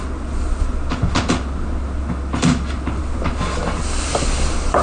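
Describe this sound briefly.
A few scattered soft knocks and rubbing sounds from a person shifting about on a couch close to the microphone, over a steady low hum.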